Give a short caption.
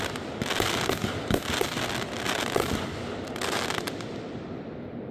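Aerial fireworks: a single bang.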